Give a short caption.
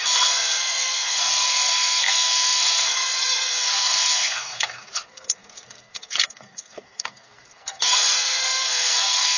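Plunge track saw running along its guide rail and cutting plywood sheet: four cuts.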